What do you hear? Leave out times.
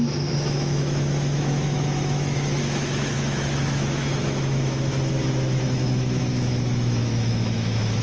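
Hino Ranger SG260Ti truck's turbodiesel engine running under load in the cab, its pitch drifting gently as the road changes.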